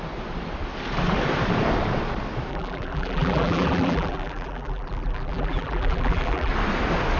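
Small waves washing up on a sandy beach, surging and falling back three times, every two to three seconds, with wind rumbling on the microphone.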